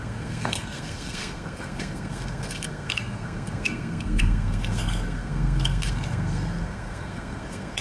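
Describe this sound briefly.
Light metallic clicks and clinks of a laptop's heatsink and fan assembly, with its copper heat pipe, being handled and turned over in the hands. The clicks come at irregular moments.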